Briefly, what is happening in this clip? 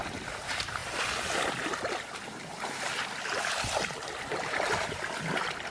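Irregular splashing and sloshing of shallow muddy water as hands grope and churn through it, keeping up almost without pause.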